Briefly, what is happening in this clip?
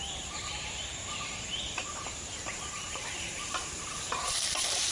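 Fish frying in hot oil in a wok.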